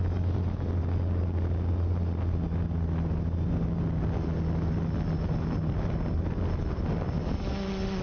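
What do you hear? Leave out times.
DJI Phantom quadcopter's motors and propellers buzzing loudly, heard close up from the camera it carries.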